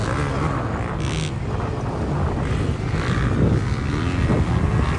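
Off-road vehicle engine running steadily under way.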